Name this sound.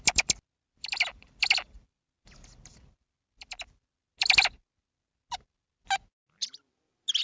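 mouse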